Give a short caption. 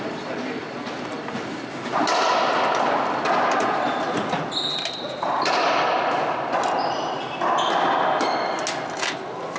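Racquetball rally: the hollow rubber ball cracking off racquets and the court walls in a few sharp hits, echoing in the enclosed court.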